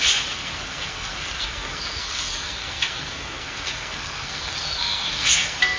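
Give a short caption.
Steady rain falling, with small birds calling over it: many short chirps, each sliding down in pitch, repeating throughout. Three louder sharp clicks stand out, spread through the stretch.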